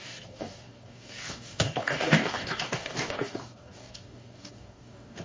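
A burst of knocks and clattering lasting about two seconds, with a single click before and after: tools being handled on a work table, a butane torch set down and a plastic paint bottle picked up. A faint low hum runs underneath.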